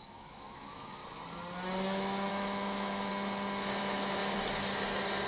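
Xiaomi Roborock robot vacuum's suction motor spinning up with a rising whine over about two seconds, then running steadily with a high-pitched hiss as the robot sets off from its dock.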